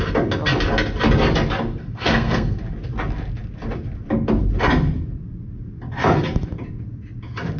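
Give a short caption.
Sheet steel of a 1969 Plymouth Fury III's roof skin and A-pillar rattling, creaking and scraping in irregular bursts as a cut section is worked back and forth by hand to break it free.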